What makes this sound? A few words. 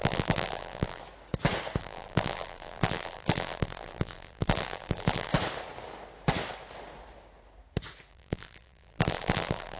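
fireworks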